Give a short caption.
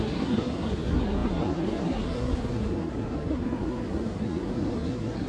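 Steady rushing of fast-flowing river water, with wind buffeting the microphone.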